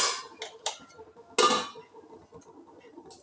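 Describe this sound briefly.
Metal cookware clattering as a metal lid is handled and set on a cooking pot.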